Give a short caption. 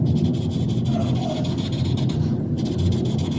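Snowman whiteboard marker's felt tip drawing on paper: scratching and rubbing in strokes, with short pauses between lines.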